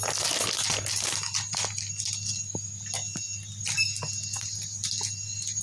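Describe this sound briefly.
Two cats eating from plastic bowls on a tiled floor: small wet chewing and lapping clicks.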